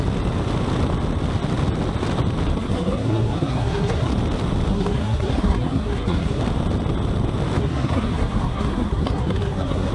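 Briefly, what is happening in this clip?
Steady rush of air over the onboard camera's microphone on an RC foam plane in flight, mixed with the drone of its twin electric motors and propellers.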